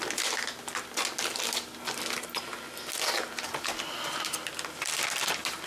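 Clear plastic bag around a replacement laptop LCD panel crinkling in irregular bursts of crackles as the panel is handled and slid out, loudest about five seconds in.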